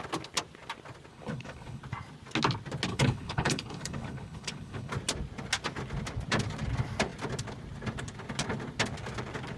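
Hailstones and rain striking a 1991 Lincoln Town Car's roof and windshield, heard from inside the cabin. Irregular sharp knocks land over a steady patter, with the loudest every second or two.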